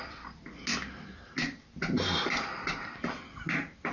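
Sharp plastic clicks from a Müllermilch bottle's cap being picked and pried at with the fingers, three clear clicks spread over a few seconds among softer handling noise: the cap is hard to get open.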